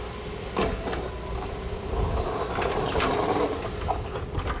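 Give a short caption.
Brooms scraping grit across an asphalt road.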